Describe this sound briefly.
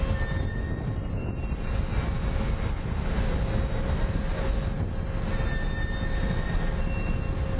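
Steady low rumble with a constant hum from an oil tanker's machinery, under wind buffeting the microphone.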